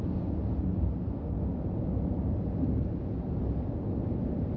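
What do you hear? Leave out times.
Steady low rumble of heavy road traffic, the running of diesel truck engines and road noise, with no single vehicle passing by.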